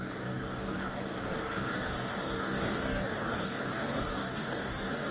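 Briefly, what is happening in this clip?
Jet ski engine running low and steady.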